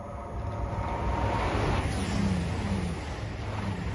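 East Midlands Railway Class 222 Meridian diesel multiple unit running through the station: a rush of engine and wheel-on-rail noise that swells as it approaches and is loudest from about one and a half seconds in as the carriages pass.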